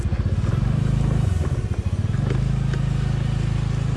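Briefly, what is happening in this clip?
TVS Ntorq 125 scooter's single-cylinder engine running at low road speed.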